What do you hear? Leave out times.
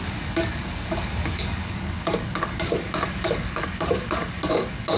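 Metal spoon stirring and scraping a thick sugary kaya mixture in an aluminium pot.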